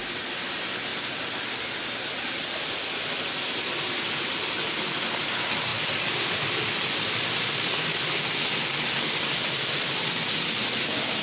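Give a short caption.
N scale (1:160) model trains running on the layout: a steady rushing rattle of small wheels on the rails.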